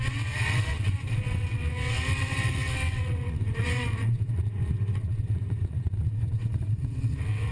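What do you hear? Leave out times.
Folkrace car's engine heard from inside the cockpit, revving up and dropping back again and again as it accelerates and lifts off, over a heavy low rumble.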